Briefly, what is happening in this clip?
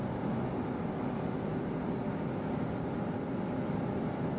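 Renault Clio 4's 1.5 dCi four-cylinder turbodiesel under hard acceleration, heard from inside the cabin.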